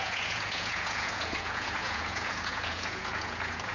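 Audience applauding at a dog show ring, loudest at the start and easing off slightly.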